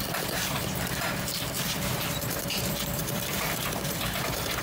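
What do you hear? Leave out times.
Felting needle stabbing again and again into a wool ball against a foam pad.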